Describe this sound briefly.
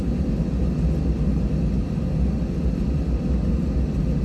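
Steady low rumble inside the cabin of an Airbus A320-200 taxiing: the jet engines running at idle and the airframe rolling along the taxiway.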